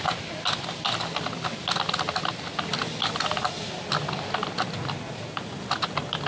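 Typing on a computer keyboard: many short key clicks in quick, irregular runs.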